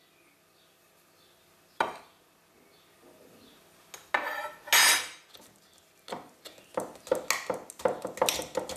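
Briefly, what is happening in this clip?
Stainless steel mesh sieve shaken over a plastic mixing bowl to sift flour.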